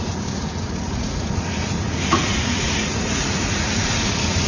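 Wagyu sirloin steaks sizzling as they are laid into a hot cast-iron pan, the sizzle growing steadily louder as more meat goes in, with a faint click about two seconds in.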